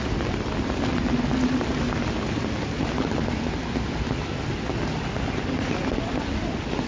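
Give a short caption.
Heavy rain falling steadily, with many sharp individual drop hits close by over the hiss.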